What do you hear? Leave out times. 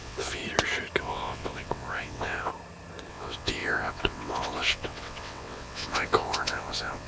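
A man whispering close to the microphone in short phrases.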